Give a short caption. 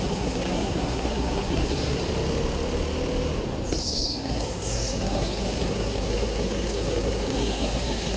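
A go-kart's small engine running hard at racing speed, with the tyres squealing briefly several times through the corners.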